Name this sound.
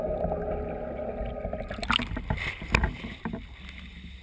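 underwater camera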